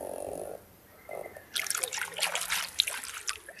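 A hand splashing and sloshing in open water, a quick run of splashes and drips starting about halfway through. A short hummed "mm-hmm" comes at the start.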